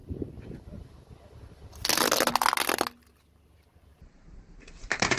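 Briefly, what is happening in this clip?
Car tyre crushing a glitter-covered Christmas ornament ball.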